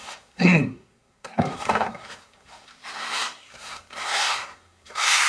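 3D-printed lightweight PLA wing parts being handled: a series of short rubbing and scraping sounds as the plastic pieces rub against each other and slide on a cutting mat, the loudest under a second in.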